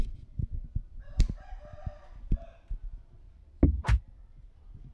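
A rooster crows once, about a second and a half long, starting a little over a second in. Sharp handling clicks and knocks from the handheld portable air compressor being turned close to the microphone, with two loud clicks near the end.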